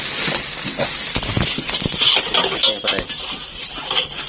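Metal snake tongs clicking and knocking in short, irregular clacks, with rustling in dry leaf litter as the snake is worked.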